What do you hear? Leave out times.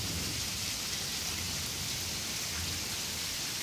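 Heavy rain falling steadily, a continuous hiss, with low rumbles of thunder.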